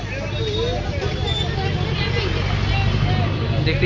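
Busy street noise: a motor vehicle engine running close by as a steady low rumble that grows a little louder toward the end, with a crowd chattering in the background.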